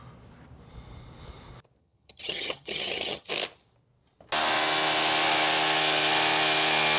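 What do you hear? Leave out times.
A handheld power drill run in short trigger bursts.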